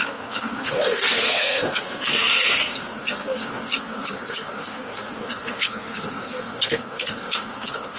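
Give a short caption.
Steady, high-pitched insect trill from the surrounding forest.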